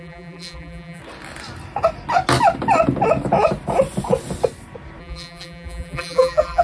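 A woman's quiet, wordless mutters and half-laughs, in two short spells, with one sharp tap about two seconds in.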